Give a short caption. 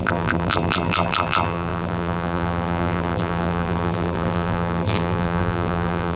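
Small hammer tapping a new rear main seal into the engine block of a 3.0 V6, partly through a wrench held against the seal.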